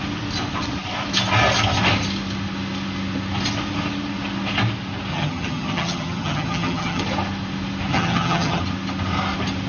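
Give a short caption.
Komatsu PC210LC hydraulic excavator's diesel engine running steadily under working load, with frequent irregular knocks and clatter as its bucket shoves and drops rock.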